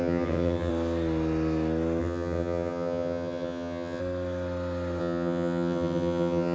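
Motorcycle engine revved up over about a second and then held at steady high revs, its pitch dropping slightly about five and a half seconds in.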